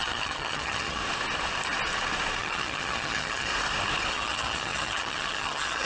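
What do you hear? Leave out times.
A sledge sliding fast down a snowy path.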